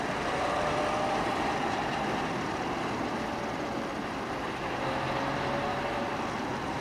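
Motor vehicle driving by: steady engine and tyre noise with a faint whine that sags slightly in pitch and recovers.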